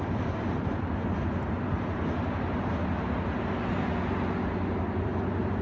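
A car driving at speed, heard from inside the cabin: steady low road and engine noise.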